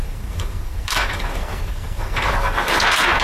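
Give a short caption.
A large sheet of fabric being handled and hung on a wall: repeated rustling swishes with a few short sharp clicks, over a low steady hum.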